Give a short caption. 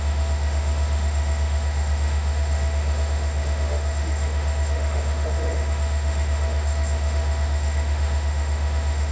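Loud, steady low drone of an idling diesel train engine, with a few steady higher tones over it.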